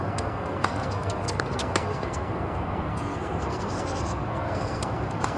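Several sharp, irregularly spaced knocks of a tennis ball, over steady background noise with a low hum.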